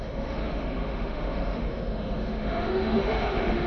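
Radio-controlled truck's drive motor and gears whining as it crawls over a rough dirt track, the pitch rising and falling again and again as the throttle is worked.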